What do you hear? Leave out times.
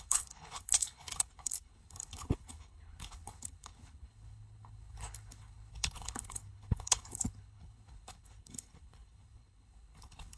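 Snap-off utility knife blade shaving thin curls off a bar of soap.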